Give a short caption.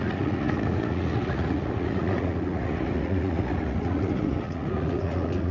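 Several GT-15 class racing powerboats' outboard engines running at full speed together as the boats race past, a steady, layered engine drone.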